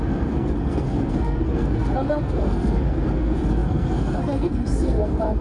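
Loud, steady rumble of a passenger bus in motion, engine and road noise heard from inside the cabin, cutting in suddenly just after the start. Faint voices sound under it.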